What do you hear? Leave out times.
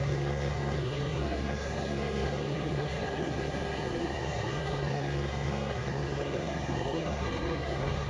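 Challenger crawler tractor's diesel engine running as it pushes silage.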